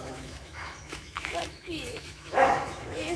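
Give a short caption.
Dogs barking and yipping in short calls.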